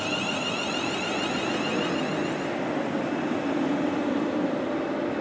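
Electric multiple-unit train running along the platform: traction motor whine that fades out about two and a half seconds in, under a steady wheel-on-rail rumble that swells a little near the end.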